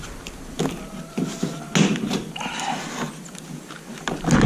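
Metal knocking and scraping as a school bus's emergency roof hatch is pried and worked loose with a chisel: scattered clicks, a sharp knock about two seconds in and a louder one near the end.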